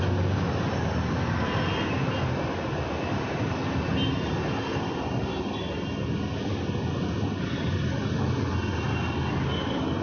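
Steady din of dense road traffic on a multi-lane highway: cars, auto-rickshaws and motorbikes running together into one continuous noise.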